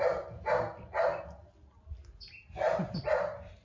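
Young beagle puppy barking in short sharp barks: three quick ones in the first second and a half, then two more about three seconds in, while being held on its back during a bath.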